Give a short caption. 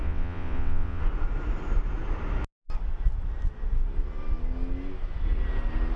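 Jet airliners on final approach passing low overhead. An Airbus A320-family jet's engine whine drops in pitch as it goes by over a continuous low jet rumble.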